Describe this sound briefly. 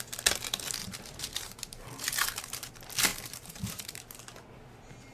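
Clear plastic wrapper of a trading card pack crinkling and tearing as it is opened by hand.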